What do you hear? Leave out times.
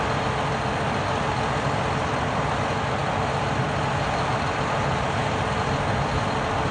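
Claas Lexion 760 tracked combine harvester cutting and threshing wheat, its engine and machinery running in a steady drone.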